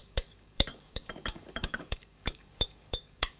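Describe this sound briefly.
A utensil clinking and scraping against a glass mixing bowl as salad is scooped out into a serving bowl.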